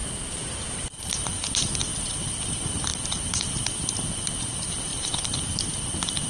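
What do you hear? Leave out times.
Wood fire crackling in a metal fire basket, with sharp pops scattered through.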